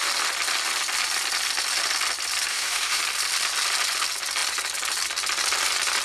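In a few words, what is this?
vacuum cleaner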